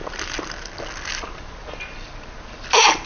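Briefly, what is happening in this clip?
A person drinking from a glass in swallows.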